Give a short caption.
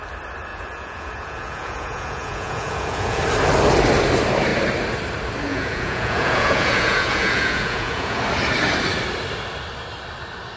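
Steam locomotive 01 519, a reconstructed class 01.5 Pacific express engine, approaching and running through at speed.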